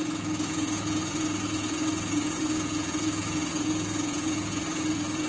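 Steady low machine hum with a faint regular throb.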